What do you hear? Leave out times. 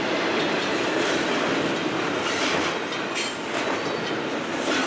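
Well cars loaded with double-stack containers rolling past close by: a steady wheel-on-rail rumble with squealing wheels and a few sharp clacks.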